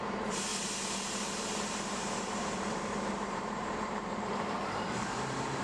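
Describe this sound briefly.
Chiltern Railways Class 168 diesel multiple unit running past at the platform, its underfloor diesel engines and wheels on the rails giving a loud, continuous run-past sound.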